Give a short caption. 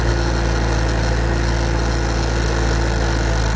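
A steady, loud low drone like an idling engine, with a higher whine that comes and goes several times.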